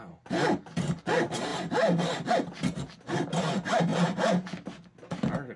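Hand hacksaw cutting through a wooden Lincoln Log toy log, in steady back-and-forth strokes about two a second.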